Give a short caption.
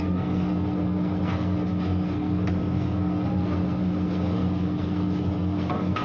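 A metal ladle scraping and tapping against a large kadhai while fried onions and masala are stirred in oil, giving scattered short clicks over a steady low machine hum.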